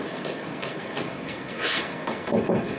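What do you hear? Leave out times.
Light, irregular clicks and knocks of small hard objects being handled and set down.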